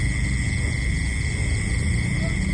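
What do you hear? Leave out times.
Night-time field ambience: insects trill steadily with a high, even tone, over a low rumble of wind or handling noise.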